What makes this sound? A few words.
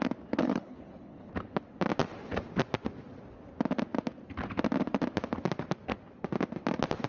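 fireworks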